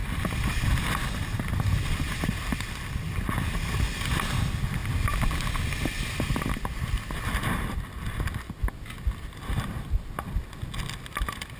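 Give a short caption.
Skis running fast over snow, a steady hiss with many small scrapes, with wind rumbling on an action camera's microphone.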